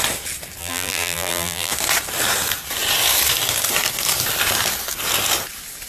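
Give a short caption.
Dry floral foam coated in hardened paste being crushed and crumbled by hand: dense crunching and crackling.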